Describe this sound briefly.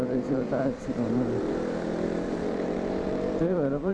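KTM Duke 200's single-cylinder four-stroke engine running at steady revs while the bike is ridden through traffic.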